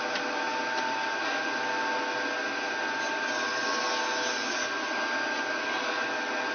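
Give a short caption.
Sliding table saw running with a steady motor tone, its blade cutting through a thin 5 mm MDF sheet.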